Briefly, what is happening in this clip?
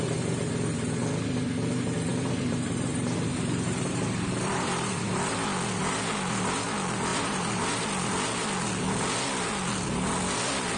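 Tuned Yamaha scooter engines running together.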